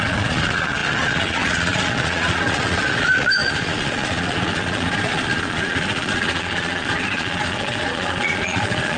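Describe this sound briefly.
A miniature ride-on park railway train running on its track.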